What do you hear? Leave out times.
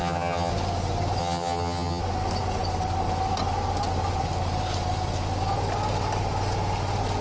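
A John Deere Gator utility vehicle's engine running steadily while driving, with a whine that drifts up and down with speed.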